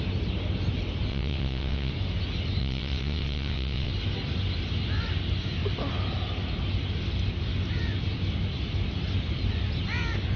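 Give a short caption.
Steady low rumbling background noise.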